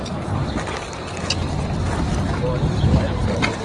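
Open-air city ambience: a steady low rumble of wind on the microphone, with faint voices of people nearby in the second half and a few light clicks.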